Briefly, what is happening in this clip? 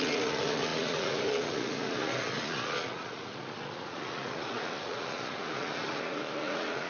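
A field of street stock race cars running hard on a dirt oval, their engines under load.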